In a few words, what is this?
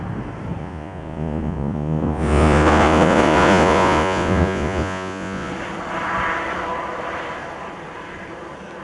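pickup truck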